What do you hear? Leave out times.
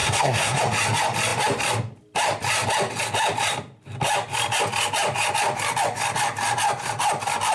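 Hacksaw cutting through a brass rifle cartridge case held in a bench vise.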